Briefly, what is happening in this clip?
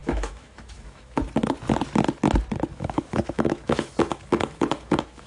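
Fingers handling and prying at a red plastic slime container right at the microphone.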